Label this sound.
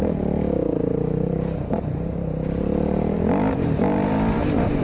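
motorcycle engine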